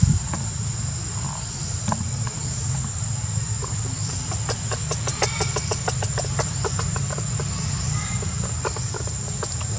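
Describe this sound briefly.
Outdoor ambience: a steady high-pitched insect drone over a low rumble.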